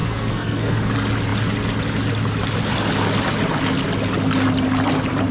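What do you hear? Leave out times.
Sea water lapping and washing around rocks in shallow water.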